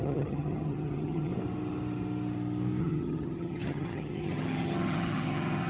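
The bucket truck's Kubota pony motor running steadily, powering the hydraulics while the bucket boom lifts. Its tone shifts slightly about four seconds in.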